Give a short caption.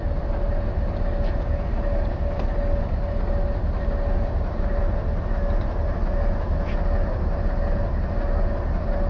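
Diesel locomotive running at idle: a steady, loud low rumble with a constant whine held on one pitch.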